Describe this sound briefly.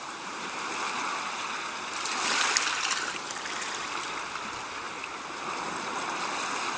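Small waves washing up onto a sandy beach.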